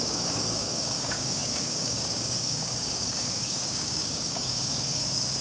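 Steady high-pitched insect chorus, a continuous buzz over a faint low background rumble.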